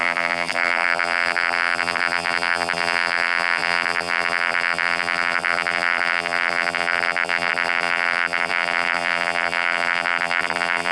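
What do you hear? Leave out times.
Tandem paramotor's engine and propeller running steadily in flight.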